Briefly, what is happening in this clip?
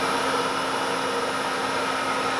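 Steady machine hum with a few held whining tones from a powered-up Citizen L20 CNC Swiss-type screw machine. Its pumps and fans run without a break, with no cutting heard.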